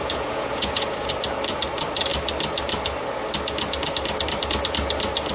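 Small pushbutton clicked repeatedly by hand, several sharp clicks a second with a brief pause a little past two and a half seconds in. Each press steps a TTL program counter one count.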